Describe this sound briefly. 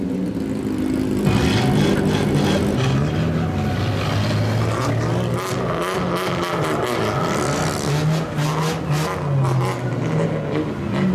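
Lowered kaido-racer cars with straight-piped exhausts revving their engines over and over as they pull away slowly, the pitch climbing and dropping with each blip.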